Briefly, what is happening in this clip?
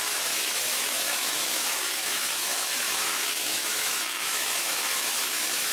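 BTC50 table-top Tesla coil firing continuously.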